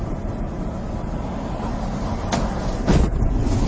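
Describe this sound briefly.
Steady road and engine rumble heard from inside a moving car.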